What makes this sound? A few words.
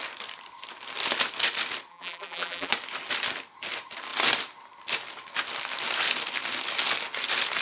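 plastic bag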